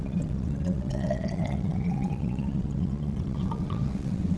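Liquid poured from a glass beaker into a glass graduated cylinder: a faint trickle whose pitch rises as the cylinder fills, over a steady low hum. A couple of light clicks come near the end.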